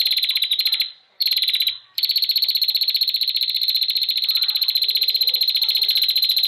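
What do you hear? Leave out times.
Female prinia (prenjak) giving its loud, high, buzzing trill (the 'ngetir' call).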